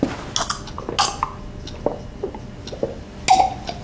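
Scattered soft knocks, clicks and short rustles of small objects being handled, about half a dozen, the loudest near the end.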